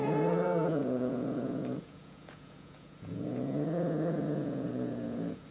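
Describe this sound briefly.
Siamese cat growling and yowling.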